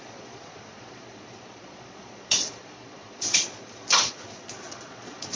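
Plastic packaging and a paper insert rustling in a few short crinkles as a lens packet is handled and opened, starting about two and a half seconds in after a quiet stretch of room tone.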